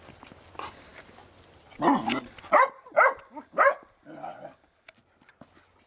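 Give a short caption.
Puppies barking and yapping while play-fighting.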